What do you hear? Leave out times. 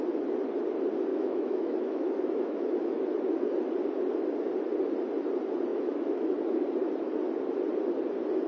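Steady fan noise: an even, unchanging rushing hiss, dull in tone, with no rhythm or breaks.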